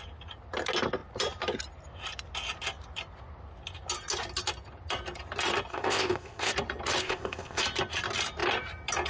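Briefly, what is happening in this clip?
Metal hardware clinking and clanking: steel bolts, nuts and brackets handled and fitted while a bandsaw mill frame is bolted together, in irregular clicks and knocks with denser runs of rapid clicking in places.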